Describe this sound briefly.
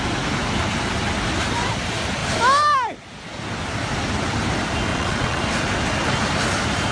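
Steady loud rushing of a muddy flood torrent released by a dam collapse, with onlookers giving about five short shouts spread through it.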